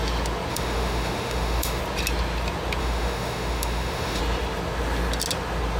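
Scattered light clicks and taps of an Allen wrench turning the screw of a pistol magazine extension's locking piece, a half turn at a time, over a steady low hum.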